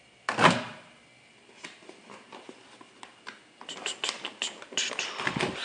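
Microwave oven door latch releasing with one loud click as the door is pulled open, followed by crinkling and rustling of the paper microwave-popcorn bag, puffed full of freshly popped corn, as it is handled and lifted out.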